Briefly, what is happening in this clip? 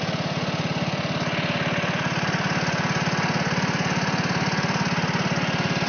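Riding lawn mower engine idling steadily with its hood open, just got running again after months of not working.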